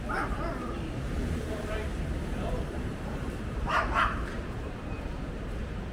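A small dog yipping and barking, loudest in two quick sharp barks about four seconds in, over a steady low city rumble.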